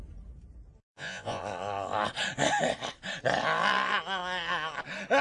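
Man voicing zombie groans and moans, several drawn-out calls in a row with a wavering pitch, beginning about a second in after a low rumble cuts off.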